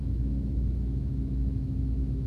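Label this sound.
room tone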